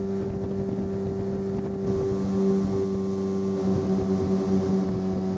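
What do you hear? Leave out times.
Boat's outboard motor running steadily at cruising speed, heard from on board.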